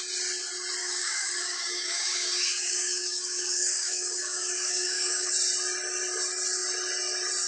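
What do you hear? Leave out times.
Vacuum cleaner running, air rushing through its hose nozzle, the sound surging and changing as a capuchin monkey's lips seal and unseal the nozzle, with a few sharp pops.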